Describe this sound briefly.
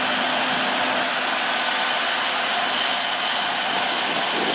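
John Deere 9360R four-wheel-drive tractor's diesel engine running under way as it pulls a grain cart.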